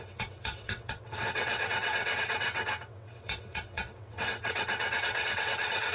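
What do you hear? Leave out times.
Exhaust valve of a Briggs & Stratton 5 hp engine being lapped into its seat.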